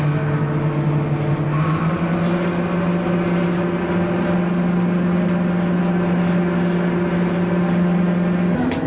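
Steady drone of a fishing trawler's engine and machinery, heard inside the wheelhouse. Its pitch steps up slightly about two seconds in.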